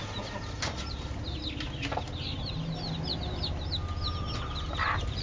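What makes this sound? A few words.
chicken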